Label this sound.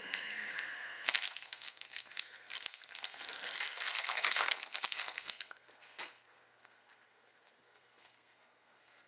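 card pack wrapper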